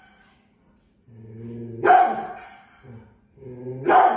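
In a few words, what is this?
dog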